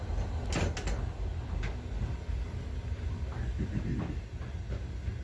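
Steady low rumble of a TEM18DM diesel shunting locomotive and the passenger coaches it hauls rolling past on the next track, heard from inside a railway carriage. A few sharp knocks come about half a second in.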